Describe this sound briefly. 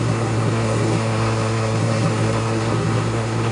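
John Deere compact tractor's three-cylinder diesel engine running at a steady speed as the tractor pushes a front-mounted land leveler through loose dirt.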